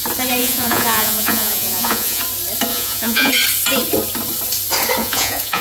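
Spatula stirring boiled quail eggs through masala in a nonstick frying pan: repeated scrapes and knocks against the pan over a light sizzle of frying.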